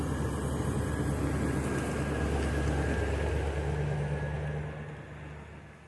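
Motor vehicle engine running with a steady low hum, fading away about four and a half seconds in.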